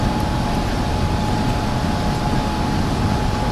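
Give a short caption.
Airbus A380's Engine Alliance GP7200 turbofans at take-off thrust during the initial climb, heard inside the cabin over the wing: a steady low rumble with a thin, steady whine above it.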